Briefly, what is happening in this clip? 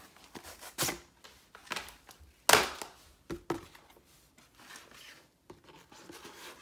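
Hands handling a planner in a clear plastic cover: scattered rustling, crinkling and light tapping of plastic and paper.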